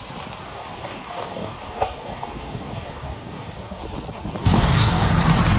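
A faint, uneven crunching rumble with scattered light clicks. About four and a half seconds in it cuts to a heavy-equipment engine running loud and steady close by.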